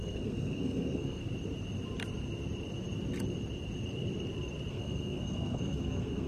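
Steady high-pitched trilling of night insects over a low rumble, with a few faint clicks.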